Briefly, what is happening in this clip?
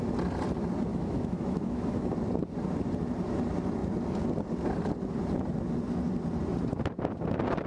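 1955 Nash Metropolitan convertible driving at speed with the top down: its small Austin four-cylinder engine runs steadily under wind and road noise.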